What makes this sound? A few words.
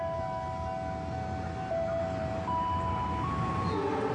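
passenger train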